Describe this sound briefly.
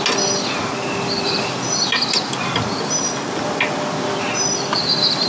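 Scattered metallic clicks and ratcheting as 8 mm bolts are screwed in by hand and with a socket wrench into the threaded holes of a 2008 Toyota Yaris rear brake drum, to press the stuck drum off the hub.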